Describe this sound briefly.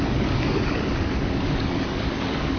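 Steady rushing of wind on the microphone mixed with surf washing against the rocks of a jetty.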